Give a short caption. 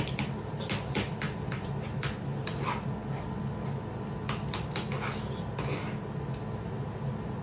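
People eating rice by hand from plates: irregular small clicks and smacks of chewing, fingers and utensils against the plates, over a steady hum.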